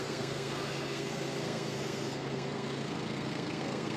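Engine running steadily at idle, a low, even drone, with a thin high hiss over it that stops about halfway through.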